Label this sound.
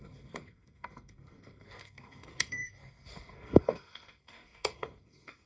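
switch clicks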